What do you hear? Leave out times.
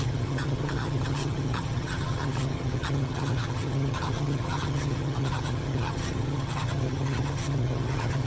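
Pencil writing on lined composition-book paper: a run of faint, short scratchy strokes as numbers are written one after another, over a steady low hum.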